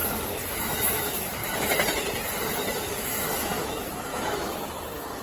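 Amtrak passenger coaches and a baggage car rolling past close by: a steady rumble and clatter of wheels on the rails, fading near the end as the rear of the train pulls away.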